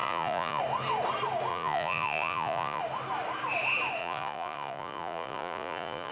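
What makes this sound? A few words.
siren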